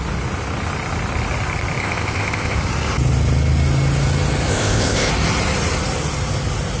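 Diesel engines of intercity coach buses. One coach drives away, then after an abrupt cut about two and a half seconds in, a louder coach engine runs with a steady low drone as the bus pulls out onto the road.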